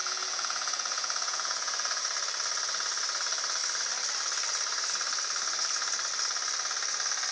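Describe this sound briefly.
Hand tractor's small single-cylinder engine running steadily under load with a fast, hard knocking beat as its rotary tiller churns through stubble-covered soil.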